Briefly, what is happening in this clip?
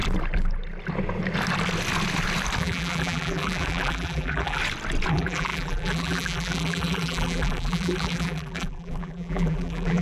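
Kiteboard planing over choppy water, heard from a camera mounted on the board: a steady low rumble of wind buffeting the microphone and water rushing under the board, with irregular knocks as it hits the chop.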